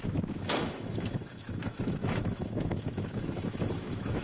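Motorboat running at sea, with wind buffeting the microphone as a steady low rumble. A brief sharp noise cuts through less than a second in.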